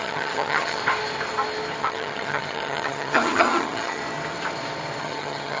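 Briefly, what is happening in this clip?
Passenger train rolling past, its wheels clicking over the rail joints.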